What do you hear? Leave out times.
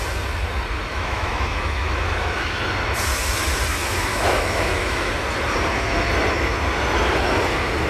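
Kawasaki R211T New York subway train running into a station along the platform, its wheels rumbling steadily on the rails with faint squeals.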